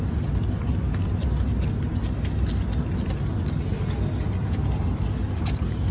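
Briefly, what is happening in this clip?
Dogs eating from bowls: faint, scattered clicks and smacks of chewing and lapping over a steady low rumble.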